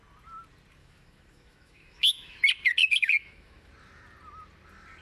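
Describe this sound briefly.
Red-whiskered bulbul singing.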